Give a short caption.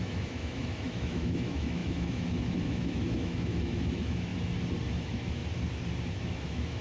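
Distant jet airliner engines rumbling across an airfield, a low steady roar that swells and fades unevenly.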